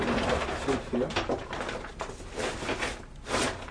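Plastic tarp rustling and crinkling, with cardboard scraping against it, as a cardboard sheet is slid into the side of a tarp carrying case. The rustle comes in uneven surges.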